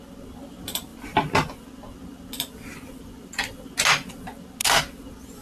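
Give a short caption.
Computer mouse and keyboard clicks, sparse and irregular.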